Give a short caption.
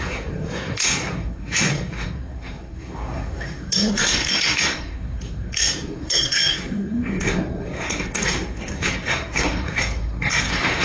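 A chrome shower mixer and its threaded wall connectors handled and fitted by hand.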